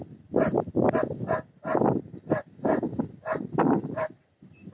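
Footsteps crunching through deep snow, about three steps a second, with short squeaky notes between some of them.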